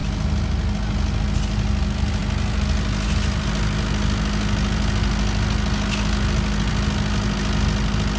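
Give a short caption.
A steady, unchanging low engine drone, like an engine running at constant speed, with a few faint ticks now and then.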